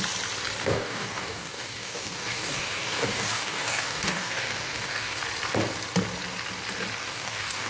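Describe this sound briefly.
Spice-coated chicken pieces sizzling in an aluminium pot while a spoon turns them.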